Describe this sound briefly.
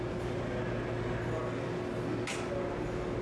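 Top-load washing machine with an impeller, its empty stainless drum spinning: a steady motor hum and rumble.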